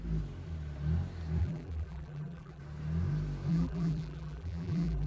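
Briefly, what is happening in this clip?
A vehicle engine running at low revs, heard from inside a car, rising and falling in pitch several times as it pulls along slowly.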